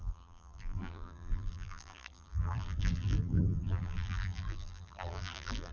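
Shallow muddy water splashing and sloshing as a hand reaches in and feet wade along the dam's edge. A low rumble on the microphone is loudest around the middle.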